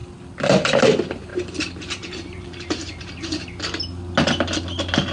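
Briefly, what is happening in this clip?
Green plastic hand-crank mixer from a toy slime kit clicking and rattling as it is turned and handled.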